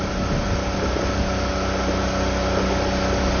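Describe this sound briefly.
Tohatsu MFS50 four-stroke outboard motor running steadily at cruising speed, with water rushing and splashing against the hull.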